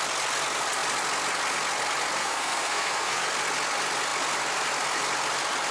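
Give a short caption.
Piper PA-28-140 Cherokee's four-cylinder Lycoming engine and propeller running steadily at low taxi power, heard from inside the cabin.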